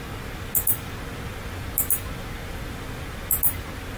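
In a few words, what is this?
computer mouse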